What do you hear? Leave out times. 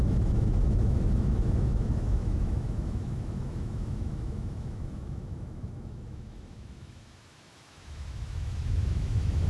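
Breaking ocean surf.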